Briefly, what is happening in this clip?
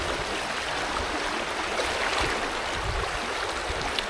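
Steady rushing of fast-flowing river water, with an irregular low rumble underneath.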